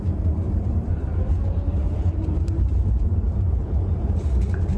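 Steady low rumble of a moving VinFast VF8 electric SUV, heard from inside the cabin.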